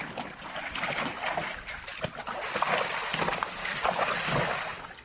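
Water splashing and sloshing in a plastic kiddie pool as a large Akbash puppy thrashes about and dunks its head. There are many irregular splashes, and they die down about four and a half seconds in.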